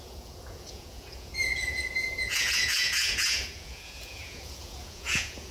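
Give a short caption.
A bird in the tree canopy calling loudly in short runs.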